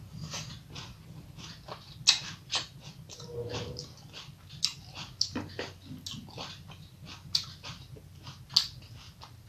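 A person chewing and eating food by hand, with irregular wet mouth clicks and crunchy bites; one sharp crunch about one and a half seconds in is the loudest.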